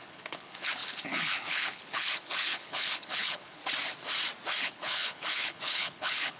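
Pocket wire survival saw rasping through a half-rotten tree trunk in steady back-and-forth strokes, about three a second, starting about a second in.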